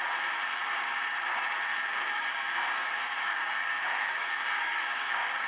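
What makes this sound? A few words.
model train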